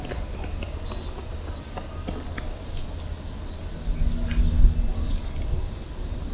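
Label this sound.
cicada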